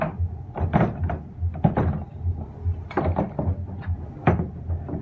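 A series of sharp knocks and clicks, about six spread over a few seconds, as a DeWalt cordless hammer drill is handled and set into its hard plastic carrying case.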